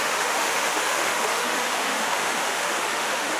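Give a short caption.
Mountain creek rushing over rocks, heard as a steady wash of water.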